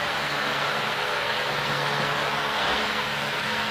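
Room tone: a steady hiss with a faint low hum.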